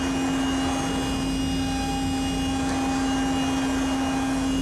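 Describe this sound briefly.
Thermwood CNC router spindle running at a steady pitch while its bit cuts a wooden post held on the rotary axis.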